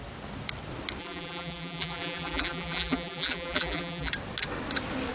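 Irregular sharp clicks and snaps from a car battery charger's clamp being tapped against the clip on a dead NiCad battery's lead, arcing on each brief contact. They come faster in the second half. Each tap is a short zap meant to knock down crystal dendrites so the battery will take a charge again.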